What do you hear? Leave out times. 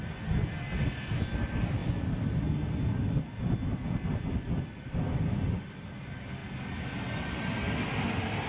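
Shockwave jet truck's afterburning jet engines running at full power.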